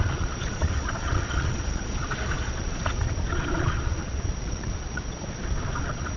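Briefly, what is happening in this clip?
Kayak paddle strokes in calm water.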